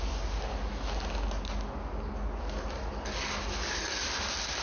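Metal spoons stirring dry popcorn kernels on plates: a few light clicks, then from about three seconds in a steady scratchy rattle of kernels scraping against the plates.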